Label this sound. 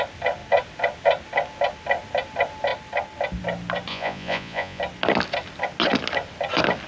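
clock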